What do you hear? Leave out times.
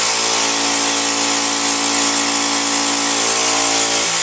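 Vacuum cleaner motor running steadily with a high whine while its nozzle is drawn over fabric sofa upholstery.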